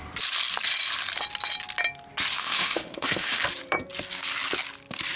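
Cooked blood cockle shells clinking and rattling against each other and a stainless steel bowl as they are tossed with a wooden spoon, starting about half a second in and going in several bouts with brief pauses.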